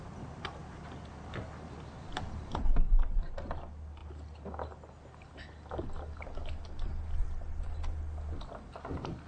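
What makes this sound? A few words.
wind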